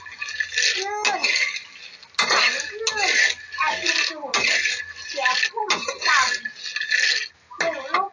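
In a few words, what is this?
nut roasting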